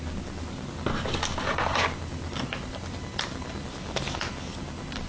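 Trading cards being slid into plastic card sleeves: soft plastic rustling about a second in, then a few sharp ticks.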